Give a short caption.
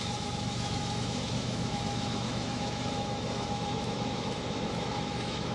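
Steady rumble of a loaded freight train rolling along the rails, with a continuous high ringing tone over it.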